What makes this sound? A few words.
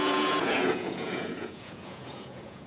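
power tool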